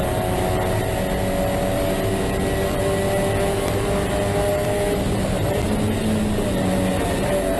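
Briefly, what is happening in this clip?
Mazda Miata race car's four-cylinder engine at high revs, heard from on board, pulling hard with its pitch climbing slowly and dropping sharply a few times, over steady road and wind noise.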